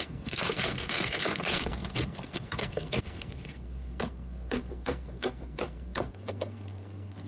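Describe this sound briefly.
Slime being pressed, spread and kneaded by hand: sticky crackling and popping in several bursts.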